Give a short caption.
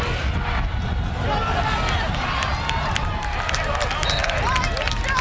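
Spectators in a football crowd talking and calling out over one another, several voices at once, over a steady low rumble.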